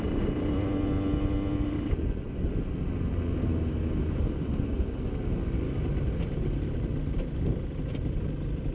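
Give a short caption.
Yamaha TZR50 two-stroke single, bored to 70cc with an Airsal kit, Polini CP21 carb and Technigas exhaust, running under way.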